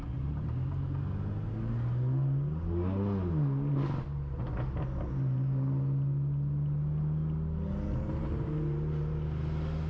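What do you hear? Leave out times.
Straight-piped BMW M4 F82's twin-turbo inline-six through a non-resonated AWE track exhaust, driving.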